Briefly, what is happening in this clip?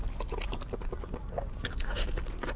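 A person chewing and biting spicy sauced octopus close to the microphone, with many short, irregular mouth clicks and smacks.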